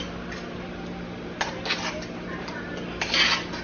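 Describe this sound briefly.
Metal utensil scraping and clinking against a stainless-steel saucepan while stirring thick mashed potatoes, in irregular strokes with short pauses between them.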